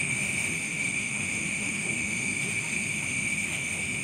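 Night insects chirring steadily: a constant high-pitched chorus that holds an even pitch and level.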